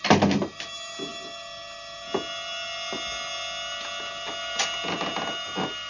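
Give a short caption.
Scattered wooden knocks and thuds.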